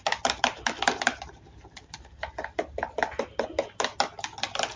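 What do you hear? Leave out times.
Toothbrush rapidly whisking laundry detergent and water in a plastic dipper to work up foam: fast clacking of the brush against the plastic, with sloshing water, in several runs with short pauses.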